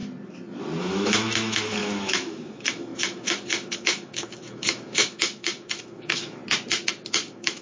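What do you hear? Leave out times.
Kitchen knife dicing carrot on a plastic cutting board.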